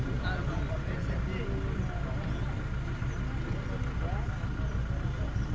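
Indistinct chatter of an outdoor crowd, several people talking at once, over a steady low hum.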